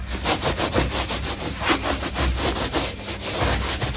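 A cloth rubbed back and forth over a wet leather boot, wiping off cleaner, in quick repeated strokes.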